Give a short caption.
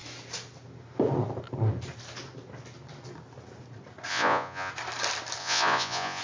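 Plastic shrink wrap and foil card-pack wrappers being torn open and crinkled by hand, in irregular bursts of crackling.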